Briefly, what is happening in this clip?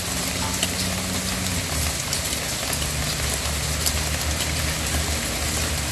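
Steady rain falling, a continuous hiss with scattered sharp drop ticks.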